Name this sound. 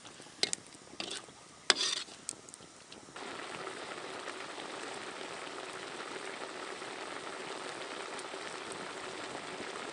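frying pan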